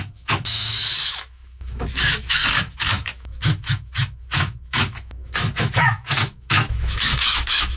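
Makita cordless driver driving screws into wood, running in many short bursts with a few longer runs, the longest and loudest near the end.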